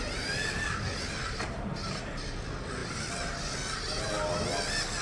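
Small electric motors of a LEGO Mindstorms robot whining as it drives, the pitch wavering up and down.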